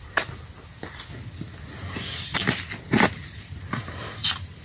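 Scattered footsteps and sharp knocks, the loudest two near the middle, over a steady high-pitched hum.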